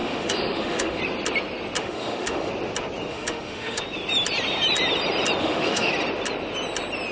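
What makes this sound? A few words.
ticking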